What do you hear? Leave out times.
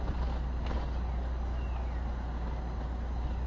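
Steady low drone of a car's engine and tyres heard from inside the cabin while driving slowly, with a few light knocks from the road.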